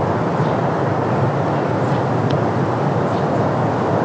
Neringos Lighthouse, Lithuania - Lighthouse
Recordist: Saso Puckovski. The recorder was placed about 20m to the right of the lighthouse on the ventilation unit. Other sounds include random tourists passing, frogs in the distance. Calm weather, light wind, sunny day. Recorded with ZOOM H2N Handy Recorder, surround mode.